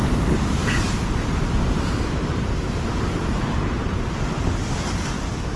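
Rough sea surging and breaking on a rocky shore, a steady rushing roar of surf, with wind buffeting the microphone.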